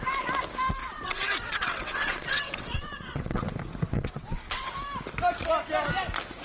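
Street hockey play on asphalt: sharp clacks and knocks of sticks and ball, mixed with short shouts and calls from the players.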